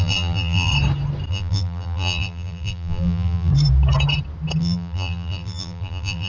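Metal wire spokes clinking and ticking faintly against the powder-coated hub flange and against each other as they are threaded through the hub holes while a dirt bike rear wheel is laced. The clicks are light and scattered, some with a short metallic ring.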